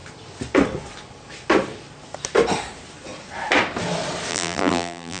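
Footsteps climbing a staircase indoors: a steady series of knocks, about one step a second.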